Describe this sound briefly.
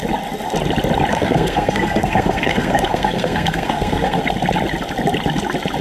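Scuba exhaust bubbles underwater.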